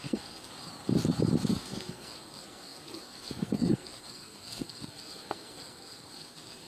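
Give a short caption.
Insects chirring outdoors: a steady, evenly pulsing high trill.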